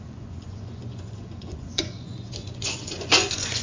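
A few light clicks and knocks of an aluminium LED strip holder being handled and set against a miter saw's fence, the loudest about three seconds in, over a faint steady low hum.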